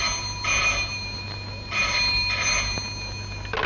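Telephone bell ringing in the double-ring pattern: two short rings, a pause, then two more. A sharp knock comes near the end.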